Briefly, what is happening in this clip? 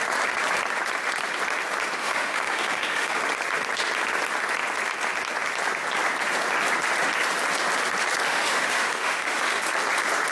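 Audience applauding.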